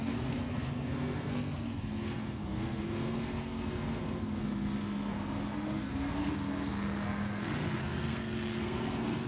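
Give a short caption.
Several enduro race cars' engines running hard around a dirt oval. Their pitch rises and falls again and again as the cars accelerate, lift and pass.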